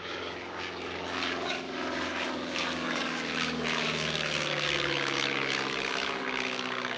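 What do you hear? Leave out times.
Stampe SV4C biplane's piston engine and propeller running through an aerobatic display.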